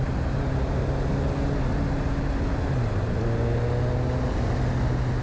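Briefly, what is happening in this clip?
Motorcycle engine running under way with heavy wind rush on the helmet-camera microphone.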